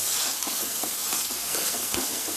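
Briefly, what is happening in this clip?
Chopped tomatoes and onions sizzling in hot oil in a kadai, stirred with a steel ladle that clicks now and then against the pan.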